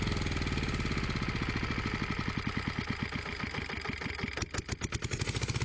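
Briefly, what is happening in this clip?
Lombardini Tipo 520 single-cylinder engine running with a steady beat of firing strokes.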